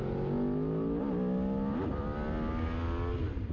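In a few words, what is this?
motorcycle engine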